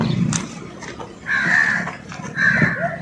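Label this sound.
crow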